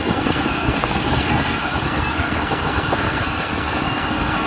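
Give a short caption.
Motorcycle engine running steadily while riding along a road, mixed with a steady rush of wind and road noise.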